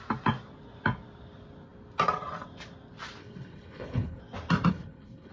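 Frying pan and spatula knocking against a ceramic plate as a cooked omelette is slid out of the pan. About seven sharp clinks and knocks come at irregular intervals; the loudest, about two seconds in, rings briefly, and a quick pair comes near the end.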